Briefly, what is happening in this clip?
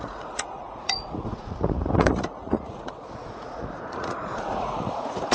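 Metal hand tools clinking and knocking as they are packed into a plastic toolbox: a handful of separate clanks.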